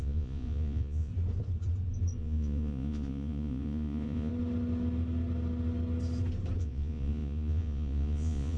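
Volvo EC700CL excavator's diesel engine running steadily at low throttle, heard inside the cab, as the boom and bucket are worked. A higher steady whine comes in about one and a half seconds in and drops out about six seconds in, with a few short hisses and clicks.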